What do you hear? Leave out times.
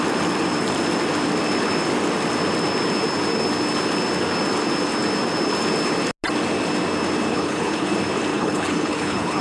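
Water churning and bubbling hard in the stainless-steel tank of a meat defrosting and washing machine, over a steady motor whine. It starts abruptly.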